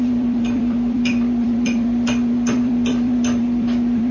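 Eating mouth sounds: a run of sharp, wet clicks about two a second as someone chews. They play over a steady low hum.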